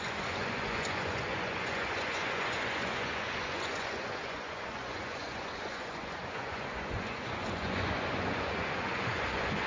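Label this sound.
ocean waves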